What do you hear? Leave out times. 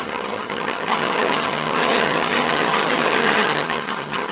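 Sugarcane press (moenda) running steadily while cane stalks are fed through its crushing rollers to squeeze out juice: a steady, dense mechanical noise.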